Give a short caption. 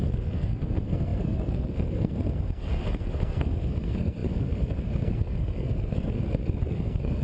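KTM 990 motorcycle riding at a steady cruising speed, its engine drone mixed with wind rushing over the helmet-mounted microphone in a loud, even low rumble.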